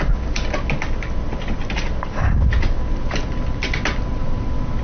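Computer keyboard typing: a run of irregular keystrokes as a word is typed.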